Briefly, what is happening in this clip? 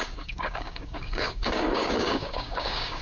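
Close-miked wet chewing and mouth smacking of soft, fatty braised jiguanyou (pork intestinal fat), with a few louder slurps or sucks scattered through.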